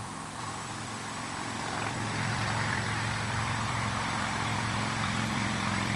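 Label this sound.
engine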